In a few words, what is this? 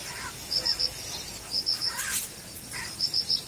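insect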